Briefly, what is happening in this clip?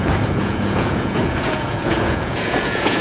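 Streetcar running along the track: a steady rumble with wheels clicking over rail joints.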